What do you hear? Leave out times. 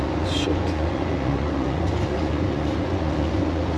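Leopard 45 catamaran's diesel engines running steadily at idle throttle, a constant low hum under wind and water noise.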